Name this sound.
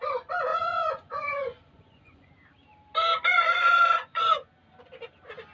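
rooster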